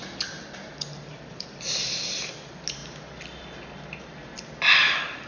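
Close-up eating sounds of small fried fish being chewed: scattered wet clicks and smacks of the mouth, with two short, sharp intakes of breath through the nose and mouth, about two and five seconds in, the second the louder.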